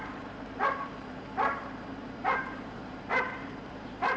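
A dog barking steadily, six short barks evenly spaced a little more than one a second.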